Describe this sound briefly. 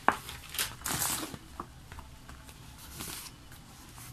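Plastic mailer bags crinkling and rustling in intermittent bursts as they are handled and unwrapped.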